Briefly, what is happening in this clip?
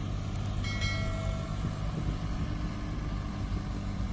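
Diesel tractor engines running steadily, the nearest a Swaraj FE 744 whose wheels are stuck in mud.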